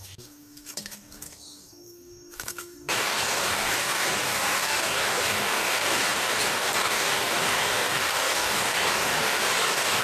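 Steady rush of water as pieces of raw pork are washed by hand in an aluminium bowl, starting abruptly about two and a half seconds in and stopping just before the end. Before it come quieter outdoor sounds with a few light clicks.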